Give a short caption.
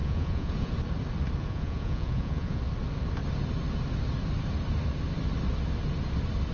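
Steady flight-deck noise of an Airbus A320: a low rumble under an even airflow hiss, with a faint steady tone and a few faint clicks.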